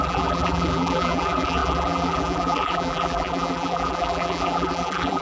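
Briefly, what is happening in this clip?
Oil sizzling in a large aluminium wok during deep-frying, with a metal spatula knocking and scraping against the pan a few times.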